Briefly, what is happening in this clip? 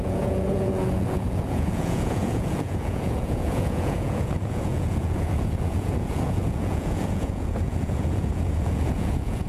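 Yamaha MT-07's parallel-twin engine running steadily in sixth gear at highway speed, around 130 km/h, under heavy wind rush on the microphone. The engine note wavers slightly.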